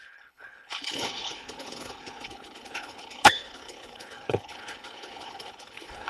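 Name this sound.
dirt bike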